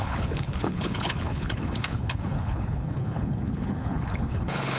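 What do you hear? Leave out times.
Sea-Doo personal watercraft engine idling steadily as a low hum whose pitch shifts slightly.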